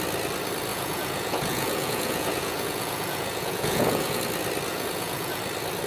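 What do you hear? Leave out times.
Komatsu crawler bulldozer's diesel engine running steadily while working, with a few sharp clanks along the way.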